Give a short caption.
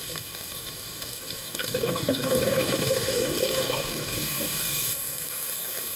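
Scuba diver breathing through a regulator underwater: a high hiss on each inhale.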